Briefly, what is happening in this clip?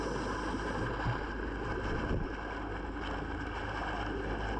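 Underwater sound on a scuba dive: a steady rushing noise with a low hum from a boat's engine carried through the water, the hum dropping out briefly now and then.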